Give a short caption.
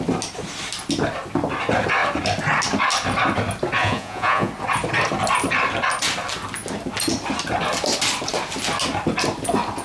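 Two dogs, a black puppy and a larger golden-red dog, play-fighting and vocalising in a dense, irregular run of short sounds.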